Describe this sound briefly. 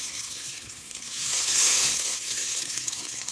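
Leaves and stems of blackberry canes rustling, with small crackles and clicks, as wild blackberries are picked by hand.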